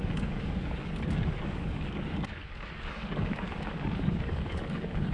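Mountain bike rolling along a dirt road: tyres rumbling and crunching over the rough surface, with wind buffeting the helmet-mounted camera's microphone. A few sharp clicks and rattles from the bike come through, and the rumble eases briefly about two and a half seconds in.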